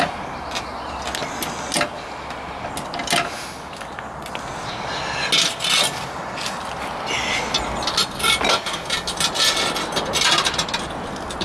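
Trolley jack being pumped, then a steel axle stand set and adjusted under a car's rear axle: scattered metal clicks and clanks, a few early on and a cluster in the later part, over a steady low background rumble.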